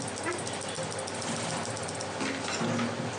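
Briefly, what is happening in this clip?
Grooming scissors snipping through a dog's coat.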